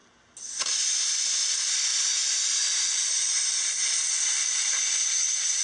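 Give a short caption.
Plasma cutter's arc cutting a steel pipe.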